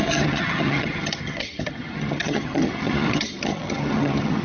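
Pruning shears snipping at the edge of a plastic under-bumper cover: a few sharp snaps as the blades close, with plastic rustling and creaking between the cuts.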